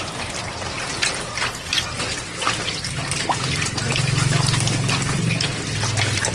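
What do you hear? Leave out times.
Pigs eating wet feed from a trough: a run of wet chewing, slurping and small smacking clicks.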